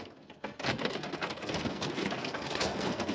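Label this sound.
sheep hooves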